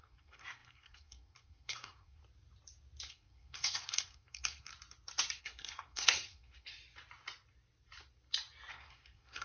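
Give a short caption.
Hands handling a phone in a plastic case: scattered clicks and taps with crinkling and peeling of the thin plastic protective film on the new phone.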